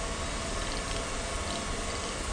Soundscapes > Other
Bandwidth module with wavelength frequencies (Red, Blue, Yellow). Filter with White noise, affords Yellow in bandwidth spectrum && 528 Erlang Red.
Noise, GaSaTaRaXa, Motorway, Ambient, Atmosphere, Cinematic, OyXaEl, WaVaPaAl, Highway, Ride, A-Xathoth, Transport, Transportation, Drive, Travel, Road